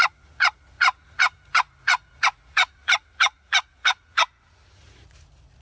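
Wooden turkey box call scraped with its paddle: a long, even series of about fourteen loud yelping notes, close to three a second, stopping about four and a half seconds in.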